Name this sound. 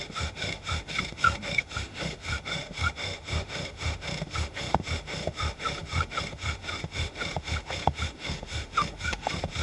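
bow drill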